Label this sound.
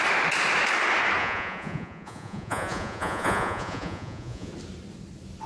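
table tennis ball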